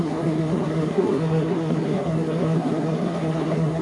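A steady low hum with an even hiss beneath it, from an appliance or small motor running in the room.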